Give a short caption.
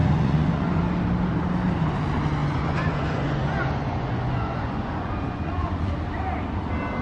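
Road traffic noise on a city street.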